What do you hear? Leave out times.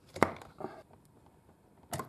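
Handling noise from the dismantled saw's plastic housing and its wires being pulled free: a few sharp clicks and knocks.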